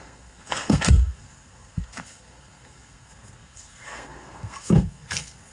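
Handling noises of stamping supplies on a tabletop: a thump and knock about half a second in, a couple of small ticks, light rustling, then a sharp click about four and a half seconds in, the loudest sound.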